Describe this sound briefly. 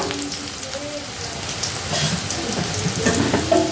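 Rice and vegetables sizzling in a metal wok as they are stir-fried, with a metal spatula scraping and tapping against the pan.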